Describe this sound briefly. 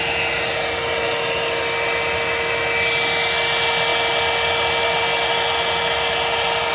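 Electric heat gun running steadily, its fan blowing with a constant whine as it heats heat-shrink tubing over a battery cell.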